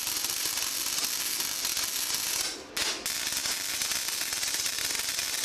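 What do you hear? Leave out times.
Flux-core wire-feed welding arc crackling and sizzling on thin 22-gauge sheet steel during a spot-weld attempt.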